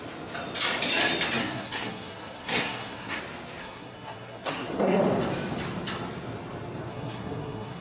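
Rotary car dumper with a coal hopper car clamped inside: a steady mechanical background broken by metal clanks and bangs and a rattling stretch. The loudest bang comes about four and a half seconds in, followed by a heavy low rumble.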